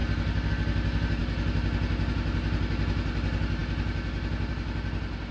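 A motorcycle engine idling steadily with an even, rapid pulsing beat, growing slightly quieter near the end.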